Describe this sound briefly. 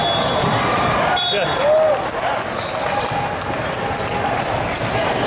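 Echoing volleyball-hall din: volleyballs struck and bouncing on several courts, with players' and spectators' voices and shouts.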